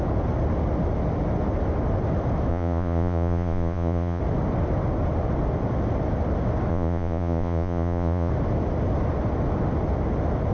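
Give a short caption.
Steady drone of a Piper Arrow's piston engine and propeller, running at an unchanging power setting.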